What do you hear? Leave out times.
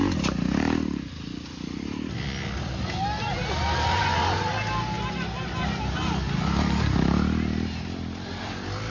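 Off-road motorcycle engines revving up and down in repeated bursts as the bikes crawl and climb over a rocky obstacle section, with people's voices mixed in.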